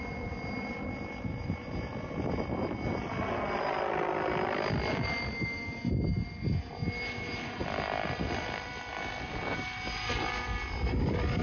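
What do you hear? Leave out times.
Electric RC helicopter (Protos 770X Evo) in flight.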